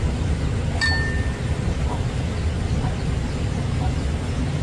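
A single sharp metallic clink about a second in, ringing briefly at a high pitch over a steady low background noise.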